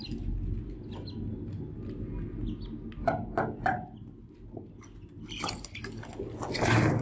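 Poultry sounds over a low steady hum: three short, sharp clucks about three seconds in, then a louder, noisier burst lasting about a second near the end.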